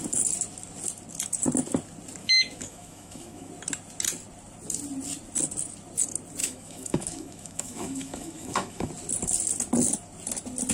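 Keys and an alarm padlock being handled: irregular metallic clicks and jingles, with one short high beep about two and a half seconds in.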